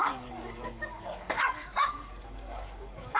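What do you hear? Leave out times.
A small black dog barking several short, sharp times, with gaps between the barks.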